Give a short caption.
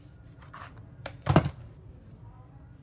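A handful of hard plastic clicks and knocks as cordless drills and their batteries are handled.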